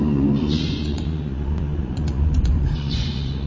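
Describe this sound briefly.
Computer mouse clicking a handful of times at irregular intervals over a steady low hum.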